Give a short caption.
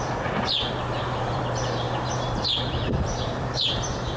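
A bird calling.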